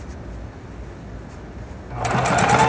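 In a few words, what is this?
sewing machine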